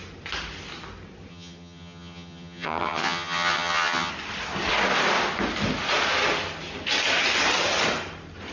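Corrugated cardboard being torn by hand, the side of a large flat-pack box ripped open in three long rips, the first about three seconds in.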